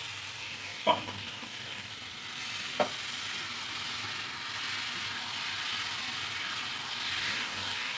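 Marinated chicken frying in hot oil and spice masala in a black kadai: a steady sizzling hiss. A spatula knocks on the pan twice, about a second in and again two seconds later.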